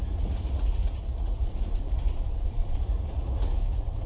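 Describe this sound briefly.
Volvo B9TL double-decker bus running with a steady low rumble.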